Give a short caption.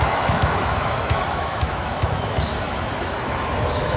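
Irregular ball thuds and hits echoing through a large indoor sports hall during a volleyball rally, over a low wash of hall noise.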